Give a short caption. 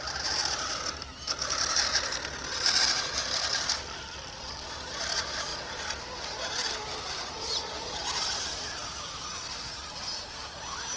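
Radio-controlled scale crawler trucks' electric motors and geared drivetrains whining and grinding as they climb a steep dirt slope.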